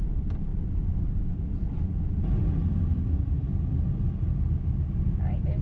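Class C motorhome driving slowly over a dirt road, heard inside the cab: a steady low rumble of engine and tyres.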